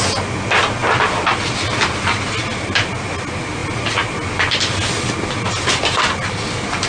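Writing on the lid of a cardboard shipping box: a run of short, faint, scratchy strokes, coming in small clusters with pauses between them.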